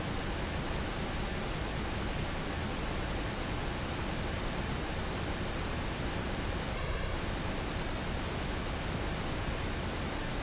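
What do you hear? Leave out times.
Steady, even hiss of a relaxation noise track, level and unchanging, with faint high-pitched tones coming and going in short repeated pulses over it.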